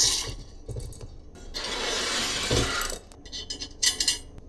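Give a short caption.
Hand work on 3D printer kit parts and tools: scattered clinks, taps and scrapes of small hard pieces being handled.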